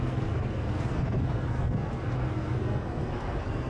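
City street traffic: a steady low rumble of car engines and tyres, swelling briefly a little over a second in.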